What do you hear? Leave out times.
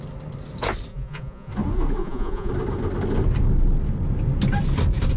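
A Tatra Phoenix truck's diesel engine is heard from inside the cab: it starts with a few clicks and settles to a low idle.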